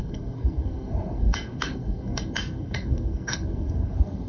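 Sharp metallic clicks and taps of an IWI Uzi pistol's parts being handled during disassembly: about seven clicks at irregular intervals.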